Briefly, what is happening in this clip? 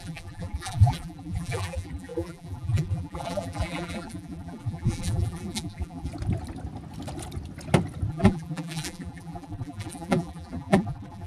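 Water lapping and trickling against the hull of a small outrigger fishing boat, with many irregular small clicks and knocks.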